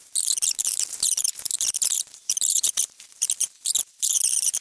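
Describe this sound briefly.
High-pitched scratchy bursts in several short clusters with abrupt silent gaps, from hands mounting a small star tracker onto a camera tripod.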